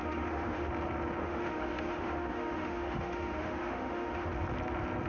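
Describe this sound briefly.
E-bike's electric assist motor whining steadily as the bike rides along.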